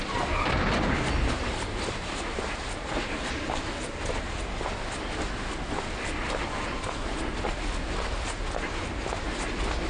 Ascolto il tuo cuore, città. I listen to your heart, city. Several chapters **SCROLL DOWN FOR ALL RECORDINGS** - Marché en plein air le samedi après-midi aux temps du COVID19 Soundwalk
"Marché en plein air le samedi après-midi aux temps du COVID19" Soundwalk
Saturday March 28th 2020. Walking San Salvario district and crossing the open-air market of Piazza Madama Cristina
Eighteen days after emergency disposition due to the epidemic of COVID19.
Start at 3:03 p.m. end at 3:35 p.m. duration of recording 31'34''
The entire path is associated with a synchronized GPS track recorded in the (kmz, kml, gpx) files downloadable here: